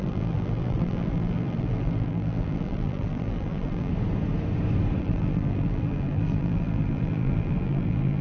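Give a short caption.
454 big-block Chevy V8 in a 1971 VW Beetle running hard at about 145 mph.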